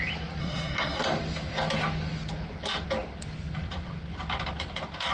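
Screwdriver backing out a small metal screw from the housing of a gas geyser's thermostat, with scraping and a few sharp clicks, over a steady low hum.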